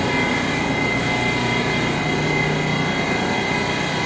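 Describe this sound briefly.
R68 subway train idling at the platform.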